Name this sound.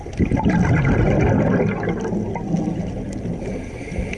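scuba bubbles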